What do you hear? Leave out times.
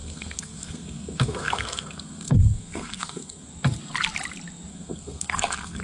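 Kayak paddle strokes in calm water.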